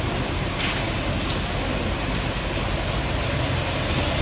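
Heavy rain falling steadily onto a flooded street, a dense even hiss with a low rumble underneath.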